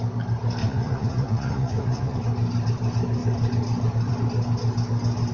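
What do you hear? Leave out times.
A steady low mechanical hum with a quick, even throb, like a small motor or fan running.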